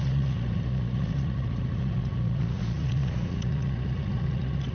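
Small outboard motor on a fishing boat running steadily at slow trolling speed for harling, a constant low hum.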